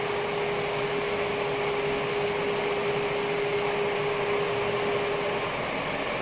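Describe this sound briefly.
Tokyo Metro 10000 series subway train running underground, heard from inside the car: a steady rumble and rush of wheels on rail.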